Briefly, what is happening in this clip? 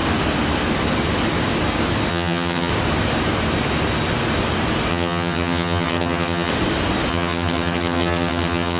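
Loud, steady machinery noise, a mix of hum and hiss with no beat.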